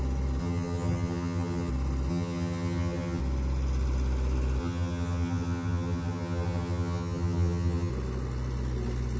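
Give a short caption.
Diesel engines of a Sonalika DI 47 RX tractor and a working excavator running steadily at idle, a low drone whose pitch shifts slightly now and then.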